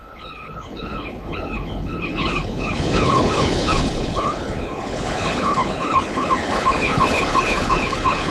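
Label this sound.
ocean waves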